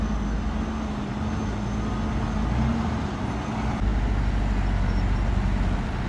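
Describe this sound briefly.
Heavy diesel dump trucks running and driving.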